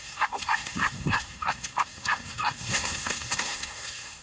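Turkey calling in a quick run of short notes, each falling in pitch, about three a second, with a few sharp crackles underneath.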